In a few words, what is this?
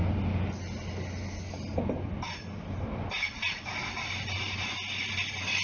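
diesel train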